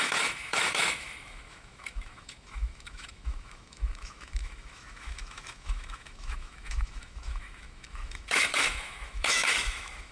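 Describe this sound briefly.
Pistol shots from a Limited-division competition pistol, fired mostly in quick pairs in three strings.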